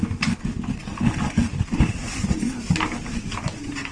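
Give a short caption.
Flour pouring from a paper bag into a stainless steel bowl: a faint hiss of falling flour with the paper bag crinkling and scattered light ticks.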